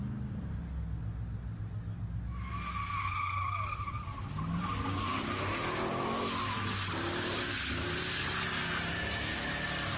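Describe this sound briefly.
A V8 car doing a burnout.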